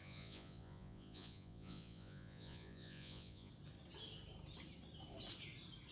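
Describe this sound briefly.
Female white-eye (pleci) calling loudly.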